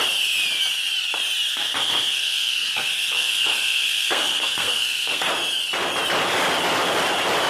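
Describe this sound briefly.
A barrage of bottle rockets from a beehive fireworks rack: a steady high shriek under a rapid, uneven string of cracks and bangs.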